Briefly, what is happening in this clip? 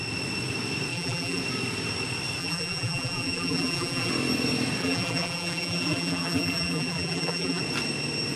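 Steady outdoor background noise.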